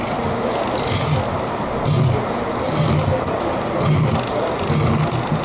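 Large fabric scissors cutting through white fabric in a series of crisp snips, about one a second, as wave shapes are cut freehand.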